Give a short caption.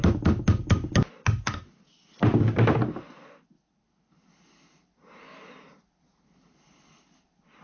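Brass hammer tapping a screwdriver wedged under the stuck bezel of a cast-iron overarm support's oil sight gauge, driving it loose.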